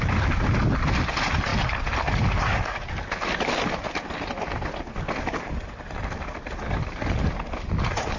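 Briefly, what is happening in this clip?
Mountain bike riding down a loose, rocky trail: tyres running over gravel and stones with constant knocks and rattles from the bike, and wind buffeting the microphone.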